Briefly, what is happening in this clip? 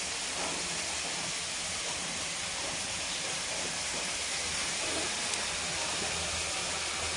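Sliced onions sizzling in hot oil in a kadai, frying toward reddish-pink.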